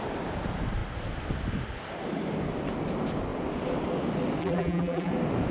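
Surf washing in and wind on the microphone as a steady rushing noise. Over the last couple of seconds a Minelab Equinox 800 metal detector sounds a repeated mid-pitched beep as its coil passes over a buried target.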